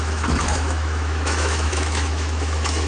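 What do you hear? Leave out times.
Steady low hum.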